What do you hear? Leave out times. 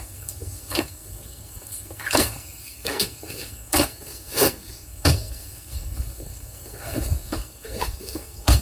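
Scattered sharp knocks and clicks, about a dozen at irregular intervals, with near quiet between them.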